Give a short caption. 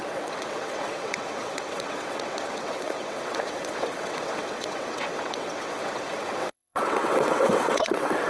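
River water flowing and rippling, with scattered small drips and splashes.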